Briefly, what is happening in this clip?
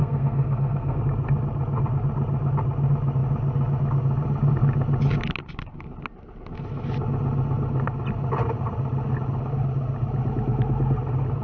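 Motorcycle engine running steadily while riding.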